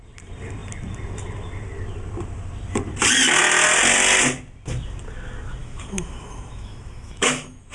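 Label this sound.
screw gun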